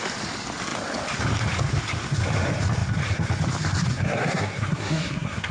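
Wind buffeting the microphone in uneven gusts that pick up about one and a half seconds in, over scattered steps on the snowy road.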